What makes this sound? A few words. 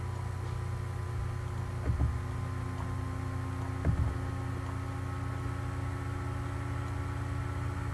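hum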